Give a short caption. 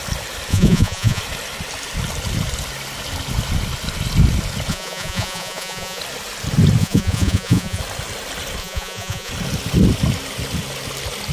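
Irrigation water running steadily out of a gated irrigation pipe and along muddy furrows.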